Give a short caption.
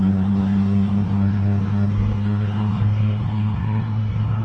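A vehicle's engine running under steady power down the drag strip.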